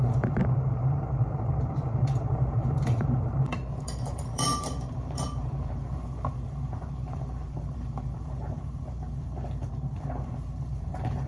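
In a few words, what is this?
boiling water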